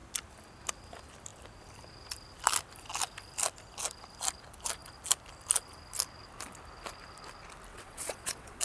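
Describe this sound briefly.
Eating sounds from a meal of blood cockles, shrimp and raw vegetables: a run of sharp crunches and clicks from chewing and handling the food.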